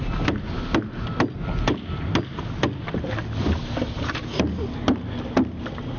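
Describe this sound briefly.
Claw hammer striking a dented double-walled plastic gas can, hammering the dent out.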